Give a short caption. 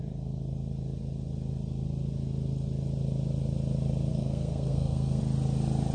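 An engine running steadily.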